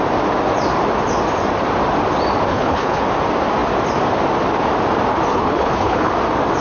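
Woodland ambience: a steady background hiss with small birds giving short, faint, high chirps here and there.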